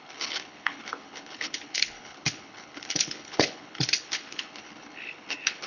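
Light, scattered clicks and taps of a wooden spoon against a frying pan and sauce bottles, and plastic bottle caps being handled, as thick red pepper paste and sauces are measured into the pan. About a dozen short ticks in all, the loudest near the end.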